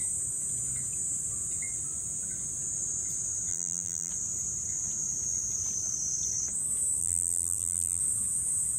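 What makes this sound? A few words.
insects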